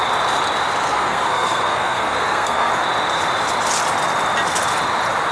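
Steady hiss of background noise with a faint high whine and a couple of soft clicks about three and a half seconds in.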